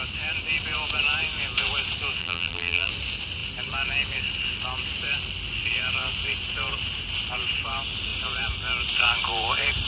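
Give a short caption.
Single-sideband voice received on a Quansheng UV-K5 handheld on the 20 m amateur band, heard through its speaker under a steady band of hiss.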